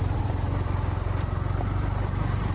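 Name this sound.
motorcycle engine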